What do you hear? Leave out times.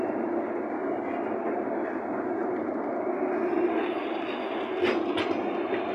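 Freight train hopper wagons rolling past, a steady rumble of wheels on the rails.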